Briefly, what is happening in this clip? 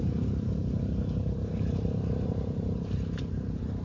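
Steady low engine rumble.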